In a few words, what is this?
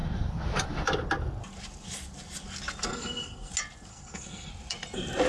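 hand tools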